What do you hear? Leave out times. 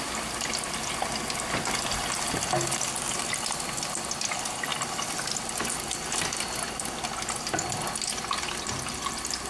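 Hot oil sizzling around battered chicken tenders deep-frying in a pot: a steady hiss with many small crackles and pops.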